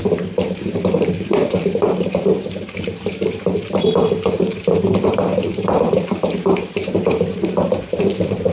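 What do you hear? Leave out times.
Cooked tomatoes and green chillies being ground into chutney with a stone grinding pestle (rubbu gundu) in a stone mortar.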